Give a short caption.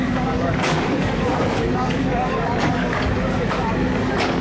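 A backhoe excavator's engine running steadily, with scattered knocks as its bucket digs into soil and rubble, over the voices of an onlooking crowd.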